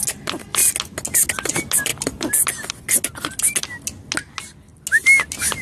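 A stone knocked on a stone floor, beating out a fast rhythm of sharp clicks, with short high chirps that glide up and down in time with the beat. The beat breaks off for about half a second a little after the middle, then picks up again.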